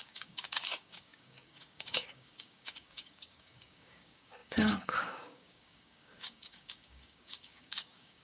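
Thin holographic nail-transfer foil crinkling and crackling as it is pressed onto and peeled off a nail tip: a string of small sharp, irregular crackles.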